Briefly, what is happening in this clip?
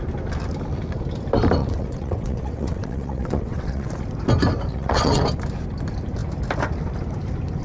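Small fishing boat on a river: a steady low rumble with water sloshing.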